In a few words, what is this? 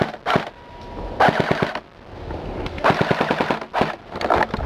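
airsoft gun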